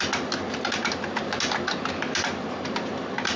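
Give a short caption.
Typing on a MOFii Sweet wireless keyboard with round keycaps.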